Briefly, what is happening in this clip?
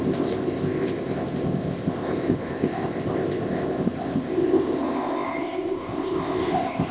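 Suburban electric local train passing close over a level crossing: continuous loud wheel clatter over the rail joints.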